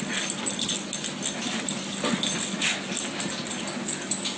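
Small dogs playing and chasing each other on carpet: faint scuffling dotted with many light, scattered clicks and ticks, and soft dog sounds.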